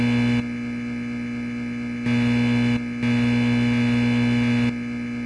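Electrical hum of a flickering circular fluorescent lamp fixture, a steady low mains hum that jumps louder and drops back abruptly several times as the failing tube flickers.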